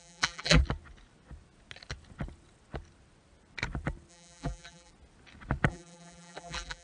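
A series of irregular knocks and scuffs, about one a second.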